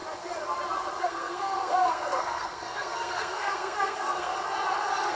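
Indistinct voices and background noise from a televised boxing bout, heard thin and without bass through a TV speaker.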